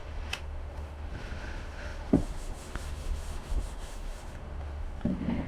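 Marker pen drawing on a white board: a scratchy rubbing for a few seconds in the middle, with a few light taps of the pen.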